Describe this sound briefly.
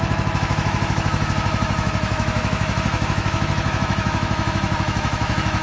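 Engine of an MT8-070 Mini single-axle walking tractor running steadily under load while pulling a ZP-130 plough.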